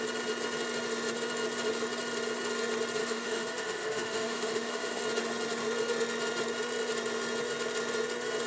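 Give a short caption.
Electric coffee bean grinder running steadily, its motor whining at a constant pitch over a rough grinding noise.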